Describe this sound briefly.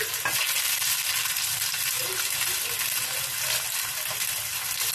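Fish fillet frying in very hot oil in a pan.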